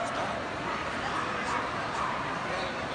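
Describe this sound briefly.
A dog whining and yipping in a few short, high calls.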